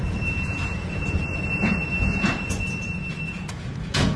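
Heavy seas against a ship heard from inside the bridge: a steady low rumble and wash as a wave breaks over the bow and spray sweeps across the foredeck. A thin steady high tone stops about three and a half seconds in, and a sharp loud knock comes near the end.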